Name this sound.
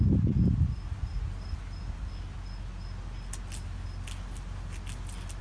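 cricket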